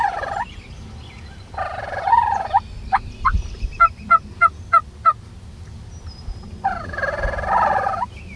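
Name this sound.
wild turkey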